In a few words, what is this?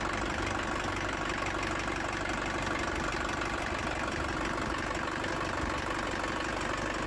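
diesel engine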